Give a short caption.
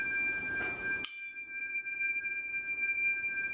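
A pair of Biosonic C and G alloy tuning forks ringing together, several steady tones sounding at once as overtones.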